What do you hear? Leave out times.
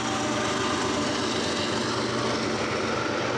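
BNSF diesel locomotive at the tail of a freight train passing, its engine and wheel-on-rail noise fading as it moves away.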